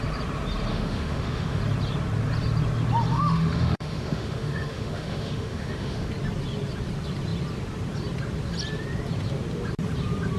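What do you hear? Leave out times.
Birds calling, scattered short chirps and a few brief rising calls, over a steady low rumble.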